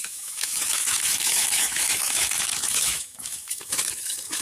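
An empty plastic detergent pouch crinkling and crackling in the hands while loose coco peat is packed into it, with short dips in the rustling as the hands pause.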